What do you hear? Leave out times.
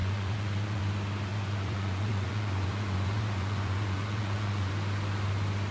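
Electric fan running: a steady low hum under an even hiss of moving air.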